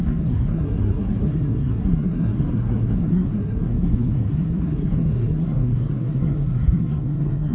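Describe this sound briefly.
Steady low drone inside a semi truck's cab cruising at highway speed: diesel engine and tyre-road noise.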